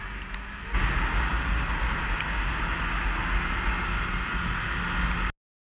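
Snowmobile engine running under way, mixed with wind rushing over the camera microphone. It steps up louder about half a second in, holds steady, then cuts off suddenly about five seconds in.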